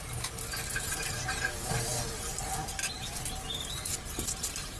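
Wrapper of a dark chocolate bar crinkling and rustling as it is peeled off by hand: a faint, irregular run of small crackles.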